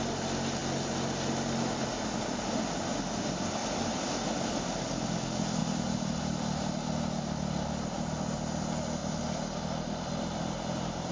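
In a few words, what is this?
snow blower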